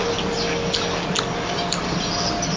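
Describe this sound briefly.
A person chewing a mouthful of rice noodles and fresh vegetables, with several sharp clinks of a metal spoon against a stainless-steel tray as he scoops up more.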